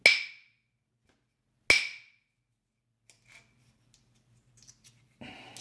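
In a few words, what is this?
flint knapping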